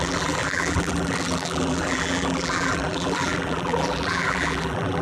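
A bird calling repeatedly outdoors: a string of short calls about half a second to a second apart, with two sharp clicks in the first two seconds.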